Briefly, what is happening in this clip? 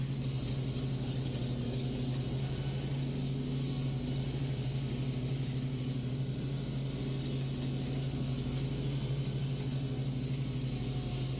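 Gravely riding mower's engine running steadily under load while mowing, a loud even drone with a slow, regular pulsing in its tone.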